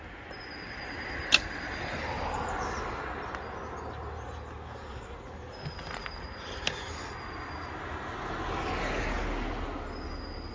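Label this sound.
passing car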